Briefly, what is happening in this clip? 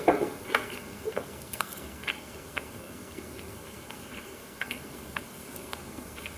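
Close-miked mouth sounds of a person chewing a mouthful of burrito: soft wet clicks and smacks scattered throughout.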